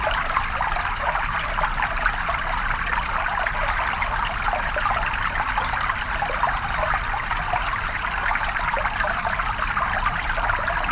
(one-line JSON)
{"title": "River Dudwell, UK - River Dudwell in Winter", "date": "2017-01-22 12:50:00", "description": "Recording of the River Dudwell on a cold January afternoon. With little rain recently the strength of the river was relatively light. Some parts of the river had iced up. Tascam DR-05 internal microphone, wind muff.", "latitude": "50.97", "longitude": "0.33", "altitude": "79", "timezone": "GMT+1"}